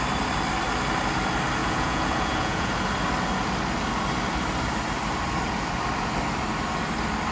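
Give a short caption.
Chiltern Railways diesel multiple unit passing through the station.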